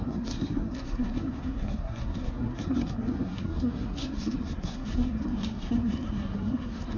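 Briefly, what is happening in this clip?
Fillet knife slicing through a pompano's skin and flesh along the top of the spine: a run of soft, scratchy cuts and scrapes. Under it, a steady low hum.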